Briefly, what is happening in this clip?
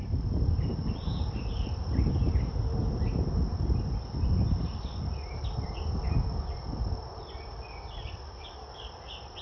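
Birds chirping and calling, with a steady high insect drone and a broad hiss beneath them.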